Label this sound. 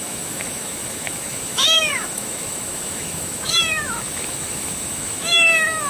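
kitten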